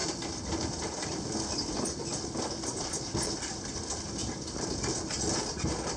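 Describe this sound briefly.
Gelmerbahn funicular car running down its steep track, shaking and creaking.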